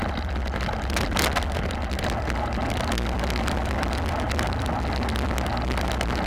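Wind buffeting the microphone of a camera mounted on a road bike racing at about 45 km/h, a steady deep rumble, mixed with the hum of the tyres on brick paving. A few short clicks or rattles stand out about a second in.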